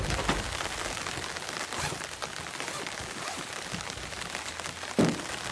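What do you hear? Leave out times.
Steady rain falling.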